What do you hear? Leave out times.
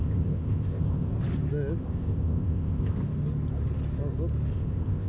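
Fishing boat's engine running steadily with a constant low hum, with faint voices of other people on board.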